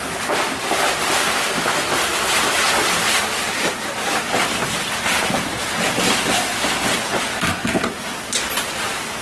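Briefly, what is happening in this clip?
Cloth jacket rustling as it is handled and put on, with a few sharp clicks.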